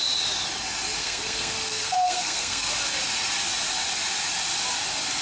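Polish-built steam tank locomotive standing at the platform with a steady hiss of escaping steam. A brief loud tone sounds about two seconds in.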